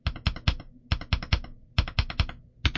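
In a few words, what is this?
mechanical keyboard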